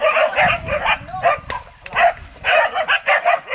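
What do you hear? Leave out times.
A pack of hunting dogs barking and yelping rapidly and without letup, their calls overlapping, as they hold a wild boar at bay.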